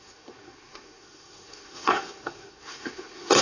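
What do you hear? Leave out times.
Electric stand mixer running with a steady pitched hum as it beats a thick, cookie-dough-like mixture in a steel bowl.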